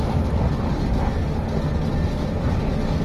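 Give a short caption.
Steady low rumble of a moving passenger train heard from inside the carriage by the doors: wheels running on the rails and the coach's running noise.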